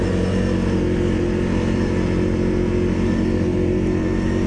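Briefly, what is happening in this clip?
ATV engine revved and held at steady revs.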